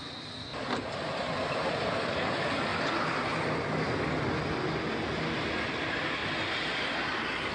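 Road traffic passing close by on a highway: a steady rush of tyre and engine noise that starts abruptly about half a second in and holds for the rest of the time.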